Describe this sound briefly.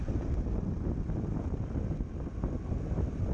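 Wind buffeting the microphone in an uneven low rumble, over the road and engine noise of a Volkswagen T6 camper van driving along.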